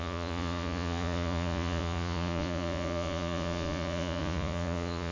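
Firewood processor's engine running steadily, warming up so the hydraulic fluid gets circulating through the machine.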